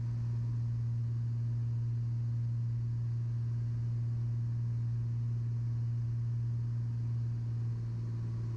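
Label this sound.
aircraft engine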